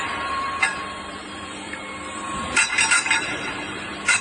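Sharp metallic clinks of a steel overburden drill bit set (pilot bit and ring bit) being handled and set down: a couple at the start, a quick run of four about three seconds in, and another cluster near the end, over a faint steady hum.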